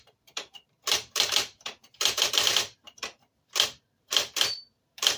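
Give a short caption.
Electric typewriter being typed on.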